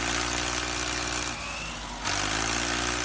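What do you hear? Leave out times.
Diesel tractor engine sound for a toy tractor towing a stuck truck.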